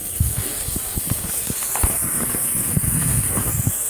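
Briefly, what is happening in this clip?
Red-hot metal ball sizzling as it burns into a block of mozzarella cheese.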